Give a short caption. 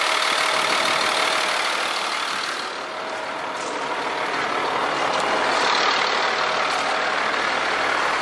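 Caterpillar 3126E inline-six diesel engine of a Ford F750 truck idling steadily.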